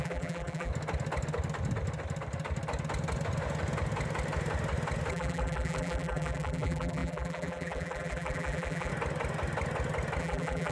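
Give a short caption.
Old diesel engine of a mobile rice-mill vehicle running with the steady, rapid thumping beat of an old diesel.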